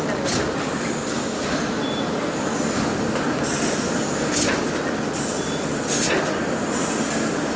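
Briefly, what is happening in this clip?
Steady loud rumble of the cement-bag loading conveyor and plant machinery.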